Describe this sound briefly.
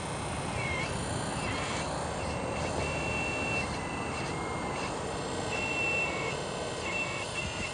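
Remote-control model excavator (Liebherr 964 replica) moving its boom and grapple: a high motor whine that starts and stops with each movement, over a steady hiss.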